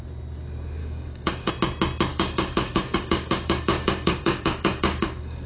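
A metal mesh strainer knocked rapidly against the rim of a saucepan, about five metallic taps a second for roughly four seconds, to shake the last of a sauce through the mesh. The taps start about a second in and stop shortly before the end.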